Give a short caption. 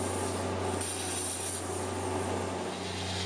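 Plasma cutter cutting along the welds of rusted steel hull plate: the arc and air hiss, in bursts that start and stop as the torch moves, over a steady low hum.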